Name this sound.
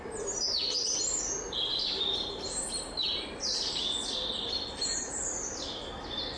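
songbird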